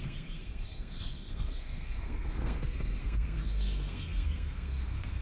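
Small birds chirping repeatedly over a low, steady outdoor rumble, with two sharp clicks about five seconds in.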